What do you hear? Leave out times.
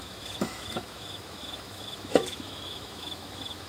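Cricket chirping steadily in a fast, high, pulsed trill, with a few light knocks.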